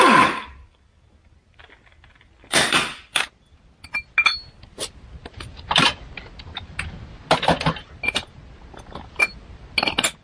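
Air impact wrench run in one burst of about a second to spin off the nut holding a power steering pump's pulley. After it come scattered metallic clinks and knocks, some ringing briefly, as the nut, pulley and wrench are handled and set down on the concrete floor.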